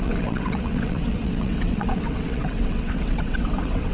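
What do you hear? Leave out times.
Kayak paddle strokes in the water.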